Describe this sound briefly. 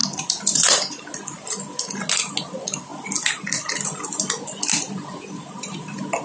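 Scattered small crinkles and clicks of bare hands picking apart fried catfish and handling a plastic wrapper.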